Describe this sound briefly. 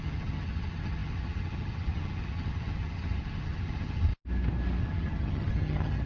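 Mercedes Econic refuse truck with a Faun Rotopress body standing with its diesel engine idling, a steady low hum.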